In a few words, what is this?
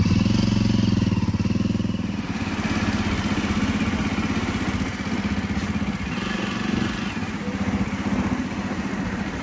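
motorcycle engine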